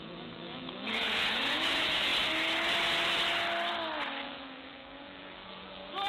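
Two drag-race cars, a 3-litre Toyota Chaser and a Toyota MR2, launch off the start line at full throttle. The engines rise in pitch as they accelerate, stay loud for about three seconds, then fade as the cars run away down the strip.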